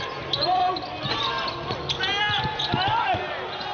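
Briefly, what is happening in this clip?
Live basketball game sound in an echoing sports hall: the ball bouncing on the hardwood court, sneakers squeaking and indistinct voices of players and spectators.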